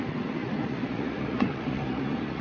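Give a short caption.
Steady low rumbling background noise.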